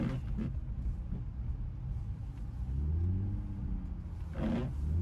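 Infiniti G35 coupe's 3.5-litre V6 revving and falling back, heard from inside the cabin as the car is clutch-kicked into a drift on snow; the revs swell about three seconds in. Two brief rushing noises stand out, one at the very start and one near the end.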